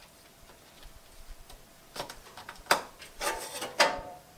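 The rear license plate and camera mount rubbing and scraping against the bumper as it is pushed back into place, a snug fit: a few short scrapes in the second half, the longest just before the end.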